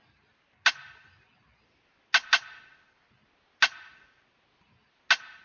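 A rim-shot drum sample played back from a sampler, struck again and again about every second and a half with a quick double hit near the middle: each one a sharp crack with a short ringing tail.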